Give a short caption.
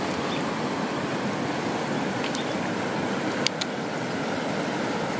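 Steady rush of flowing river water.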